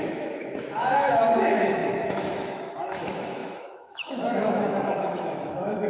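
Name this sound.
badminton racket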